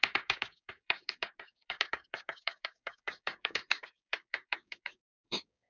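Chalk tapping and scratching on a blackboard during writing, played fast-forward: a rapid, irregular run of sharp taps that stops near the end.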